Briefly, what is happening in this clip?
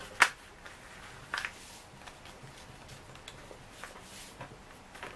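A4 printer paper being folded and creased into a paper airplane: scattered rustles and crisp scrapes as fingers press and run along the folds.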